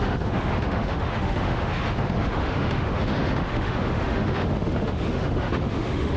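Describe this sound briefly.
Rental kart at race speed heard from its onboard camera: loud, steady wind noise over the kart's engine.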